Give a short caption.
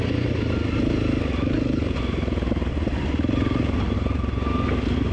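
Honda CRF300L's single-cylinder four-stroke engine running as the bike rides a dirt track, heard from on the bike itself, its pitch shifting a little with the throttle.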